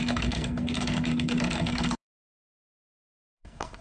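Rapid typing on a computer keyboard, stopping abruptly about two seconds in. Near the end come two sharp clicks of a mouse button.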